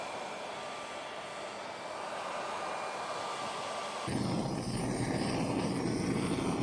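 Heat gun blowing steadily with a faint whine, too little heat to shrink the heavy heat-shrink tubing. About four seconds in it cuts to the louder, lower rush of a blow torch flame.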